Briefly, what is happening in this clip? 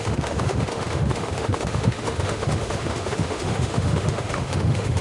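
Trotting horses' hooves beating on the track, a dense run of knocks, together with the rattle of a racing sulky, heard from a camera mounted on the sulky. A steady low wind rumble sits under it.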